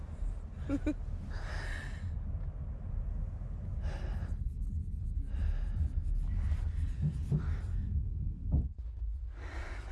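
A person breathing hard in gasps and pants, each breath a rush of a second or two, over a steady low rumble.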